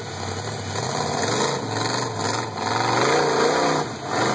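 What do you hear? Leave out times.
Rock buggy's engine revving hard in repeated bursts as it claws up a rocky slope, its pitch swooping up and down with each blip of the throttle.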